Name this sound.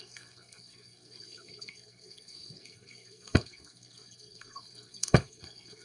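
clicks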